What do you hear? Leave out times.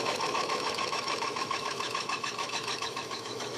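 Drill press running with its twist bit cutting into a steel plate, a steady machine sound with a fine rapid chatter.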